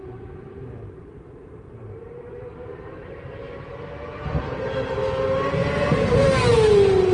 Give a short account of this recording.
WSB 2003 ... Supersports ... free practice ... one point stereo to minidisk ... date correct ... time not so ..?